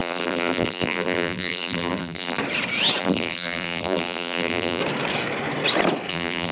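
Radio-controlled monster truck's motor whining up and down as it is revved, with its tyres churning the dirt. Several sharp thumps come as the truck lands off a jump and tumbles over.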